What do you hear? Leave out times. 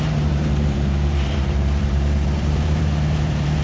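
Truck engine running steadily, pitch drifting slowly up and down.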